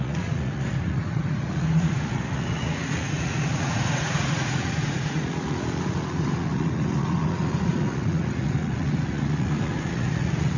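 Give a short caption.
Motorcycle engine running steadily at low revs, a continuous low hum.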